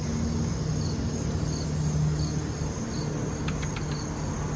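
Insects chirping: a steady high trill with short chirps repeating about once a second, over a low hum.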